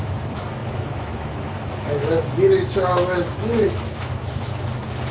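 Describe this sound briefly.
Steady low hum.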